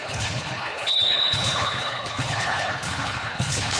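A volleyball being hit and bouncing on a gym floor: several sharp smacks echoing in a large hall, with players' voices. A steady high-pitched tone starts about a second in and lasts about a second.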